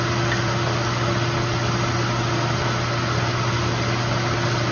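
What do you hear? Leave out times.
Steady low motor hum at one pitch under stovetop cooking in a wok.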